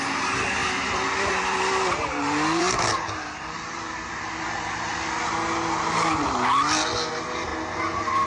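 A car doing donuts: its engine is held at high, steady revs while the rear tires spin and skid on asphalt. The revs dip and climb back twice, about a third of the way in and again near three-quarters of the way through.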